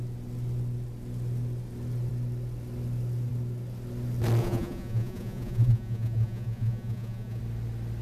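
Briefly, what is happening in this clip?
Cabin drone of a twin-engine Cessna 402's piston engines and propellers in flight.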